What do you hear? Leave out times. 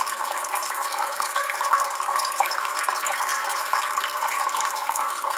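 Water trickling and splashing steadily down the metal leaf tiers of a Sunnydaze copper flower-petal outdoor fountain into its pebble-filled basin.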